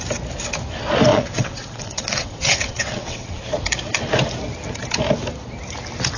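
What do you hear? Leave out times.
Fish being filleted with a knife on a cutting board: irregular knocks and scrapes.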